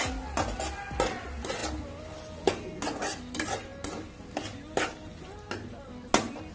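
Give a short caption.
Slotted steel spatula stirring thick, sauce-coated diced vegetables in a non-stick kadai.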